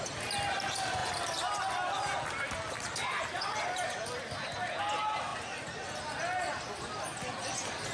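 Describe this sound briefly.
Volleyball play in a big, echoing hall: players shouting calls, with sharp smacks of hands on the ball and balls bouncing on the court floor. Underneath runs a constant din of many voices from the surrounding courts.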